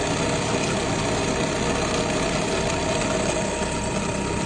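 Drill press motor running steadily at low speed while its twist bit bores slowly into a 5 mm metal plate under light, steady feed.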